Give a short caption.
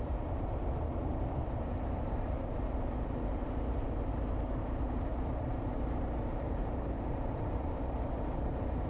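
Honda Monkey 125's single-cylinder four-stroke engine running steadily while the bike is ridden along the road.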